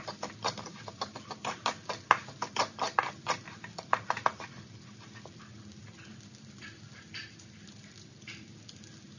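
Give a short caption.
Wooden spatula stirring and scraping fried rice around an aluminium wok, a fast run of scrapes and clicks against the metal.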